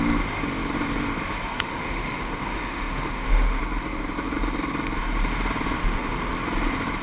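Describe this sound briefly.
Kawasaki KX500 two-stroke single-cylinder dirt bike engine running under the rider, revving up and down while riding a rough trail, with wind noise and a few short knocks from bumps.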